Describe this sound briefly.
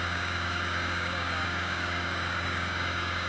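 Cessna 150's four-cylinder Continental O-200 engine and propeller droning steadily in flight, heard from inside the cabin.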